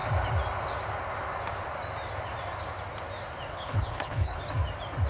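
Small birds chirping again and again over the steady low rumble of a distant train moving away, with a thin high-pitched drone and one sharp click about four seconds in.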